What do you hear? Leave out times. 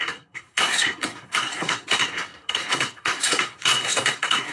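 Steel winding bars clinking and knocking against a garage door torsion spring's winding cone as the spring is wound by hand: a long run of quick metallic clicks and clanks.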